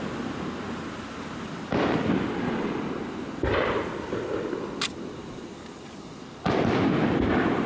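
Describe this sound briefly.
Aerial fireworks bursting.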